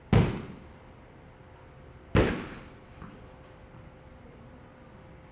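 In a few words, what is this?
baseball bat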